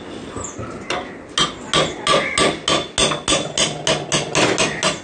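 Flat wood chisel cutting into a wooden carving blank, a quick run of sharp clicks about four a second as it pares off chips.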